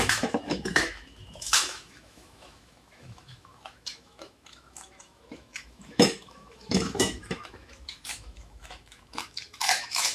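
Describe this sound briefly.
Two people eating pani puri fast: crisp fried puris cracked and crunched, wet mouthfuls slurped and chewed, with occasional clinks of steel bowls. The sounds come in quick, irregular bursts.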